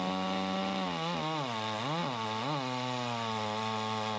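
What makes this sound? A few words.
chainsaw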